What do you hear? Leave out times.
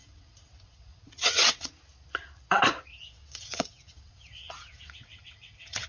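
Athletic tape being pulled off its roll and torn.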